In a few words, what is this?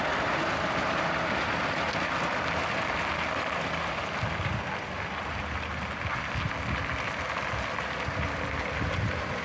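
truck engine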